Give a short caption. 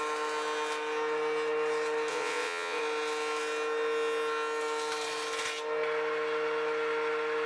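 Electric power tool running on wood: a steady motor hum that holds one pitch throughout.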